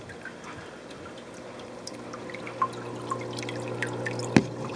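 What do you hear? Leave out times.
Aquarium water dripping and trickling, with bubbles popping at the surface over a steady low hum, growing louder and busier as the camera nears the water.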